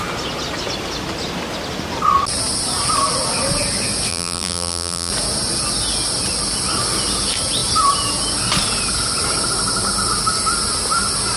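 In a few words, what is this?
birds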